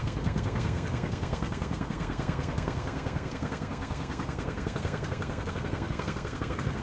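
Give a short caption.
Background street ambience: a steady low rumble.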